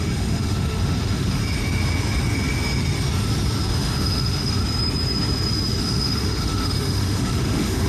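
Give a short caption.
Freight train rolling past with a steady heavy rumble of wheels on rail, with faint high-pitched wheel squeal coming and going as the cars work through the curve.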